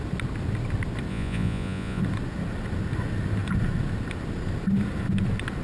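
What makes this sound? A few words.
water lapping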